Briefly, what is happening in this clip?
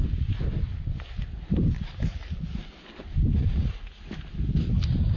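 Wind buffeting the camera's microphone in irregular gusts of low rumble, over footsteps on a rough dirt and stone trail.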